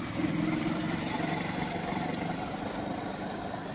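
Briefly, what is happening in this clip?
Small gasoline golf cart engine running steadily as the cart pulls away.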